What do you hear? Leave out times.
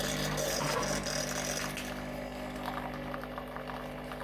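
A few light knocks.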